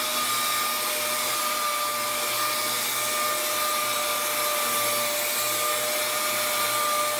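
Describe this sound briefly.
Air-powered random orbital sander running steadily with a high whine over a hiss of air, sanding a fiberglass truck cap with a 600-grit disc to prepare it for paint.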